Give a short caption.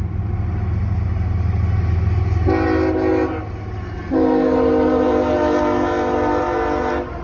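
Double-stack intermodal freight train passing: the diesel locomotive's multi-chime horn sounds in several blasts over the engine rumble.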